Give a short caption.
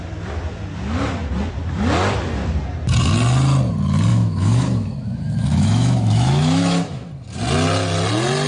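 Rock bouncer buggy engines revving hard under load on a steep rock climb, the pitch climbing and falling again and again in short bursts.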